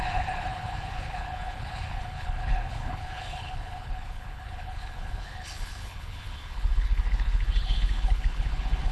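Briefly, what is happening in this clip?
Motorcycle running on the road.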